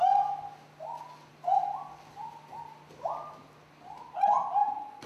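A run of about ten short cooing calls, each sliding up and then holding a note, some overlapping one another, with a few sharp clicks among them. A low steady hum runs underneath.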